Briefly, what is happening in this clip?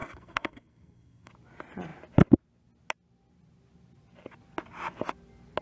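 Footsteps and handling bumps of a handheld camera being carried through the rooms of a house: irregular short knocks and clicks in a few clusters.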